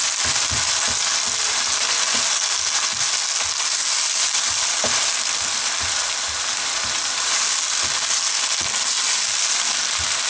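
An onion, tomato and green chilli masala sizzling in hot oil in a non-stick frying pan as it is fried down (bhuna) for a curry base. A wooden spatula stirs it, with soft knocks against the pan now and then.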